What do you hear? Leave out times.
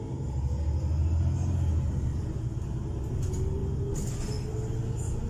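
Heuliez GX337 natural-gas city bus heard from inside the passenger cabin.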